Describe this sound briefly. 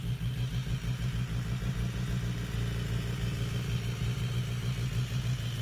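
BMW S1000RR superbike's inline-four race engine idling steadily through its full titanium race exhaust, with an even pulsing beat and no revving.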